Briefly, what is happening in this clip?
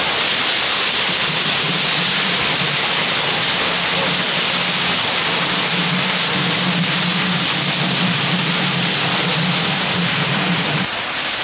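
Jet of water spraying onto a heap of carrots, a steady hiss with a low machine hum under it in the first part.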